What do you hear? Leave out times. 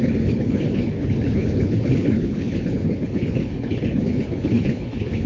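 An express train's passenger coaches passing close at speed, with a steady rumble and the clickety-clack of wheels over the rail joints.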